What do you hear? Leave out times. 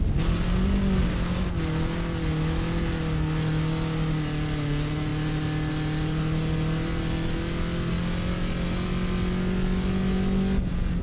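A compact dirt-track race car's engine running hard at high revs, heard from inside the car.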